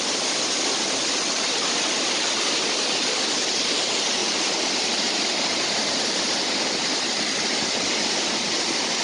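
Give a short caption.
Waterfall rushing: a steady, unbroken wash of falling water.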